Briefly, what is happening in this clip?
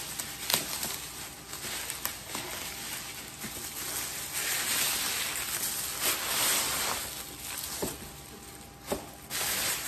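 Bubble wrap being handled and pulled off a box.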